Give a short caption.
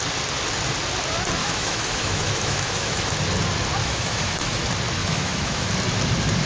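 Heavy rain falling steadily in a thunderstorm.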